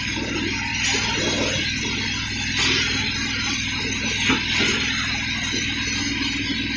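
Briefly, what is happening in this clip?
Carpet-cleaning extraction wand being pushed and pulled over carpet.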